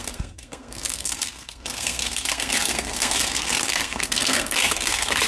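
Clear plastic sleeve crinkling as fingers pick and pull at it while struggling to get it open. The crinkling is sparse for the first couple of seconds, then turns steady and dense.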